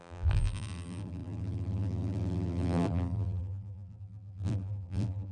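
A motorcycle engine starting with a sudden burst, then running and swelling to a peak about two and a half seconds in before fading, followed by two short bursts near the end.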